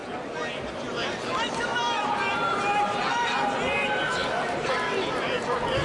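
Crowd in a large indoor arena, with many voices shouting and chattering at once at a steady level.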